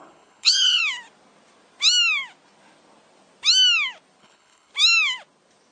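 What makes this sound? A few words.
kitten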